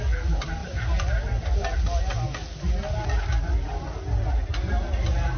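Batter and bean sprouts sizzling on a large flat iron griddle, with metal spatulas scraping and clicking against the pan surface many times. A steady low rumble runs underneath.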